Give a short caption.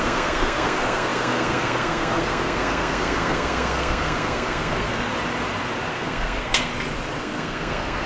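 Steady city street noise, mostly the hum and hiss of passing traffic.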